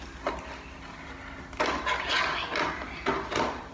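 A plastic milk bottle being handled and capped: a faint tap, then a quick run of five or six light knocks and clicks from about two seconds in.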